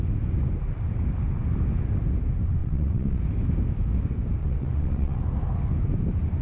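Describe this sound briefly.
Steady wind rush on the microphone of a camera riding on a moving bicycle, with traffic noise from cars passing on the road alongside.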